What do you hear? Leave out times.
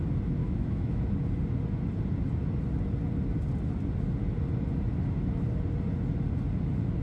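Steady cabin noise of a Boeing 737 airliner on final approach: jet engines and rushing airflow heard from inside the passenger cabin, with the flaps extended.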